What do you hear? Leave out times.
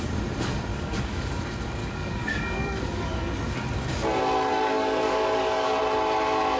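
Coal hopper cars rolling past, with a steady rumble of wheels on the rails, while a locomotive air horn sounds separate blasts over it.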